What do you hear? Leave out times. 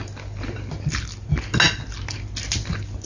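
Close-miked eating of shell-on butter shrimp.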